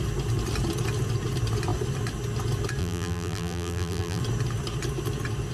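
Electric mixer running steadily, beating soft butter with vanilla extract until smooth: a low motor hum with occasional light clicks.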